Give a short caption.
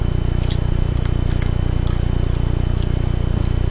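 Eating sounds: scattered sharp clicks and crackles and soft wet chewing as spinach and tofu salad is eaten from a clear plastic container, over a steady low hum.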